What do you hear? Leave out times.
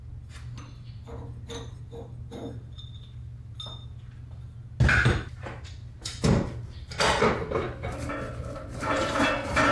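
Fiberglass insulation blanket being handled and pulled off a water heater tank: irregular bursts of rustling and crackling.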